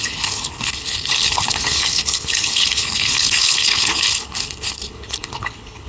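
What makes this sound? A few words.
scrubbing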